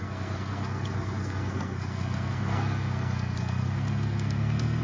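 Lifted UAZ off-roader on large mud tyres driving slowly, its engine running at a steady low speed and growing gradually louder as it approaches.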